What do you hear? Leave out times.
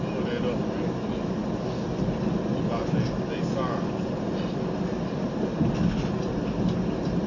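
Steady road and engine noise heard from inside a moving car's cabin: a continuous low drone with tyre noise that holds level.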